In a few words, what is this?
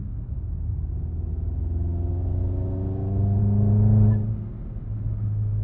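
car engine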